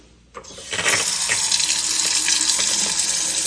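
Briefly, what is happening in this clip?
A cabinet door shuts with a thump.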